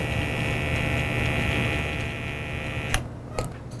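Motorized pipette controller whirring steadily as it dispenses lysis buffer through a serological pipette into a tube. The motor cuts off suddenly about three seconds in, followed by a couple of light clicks.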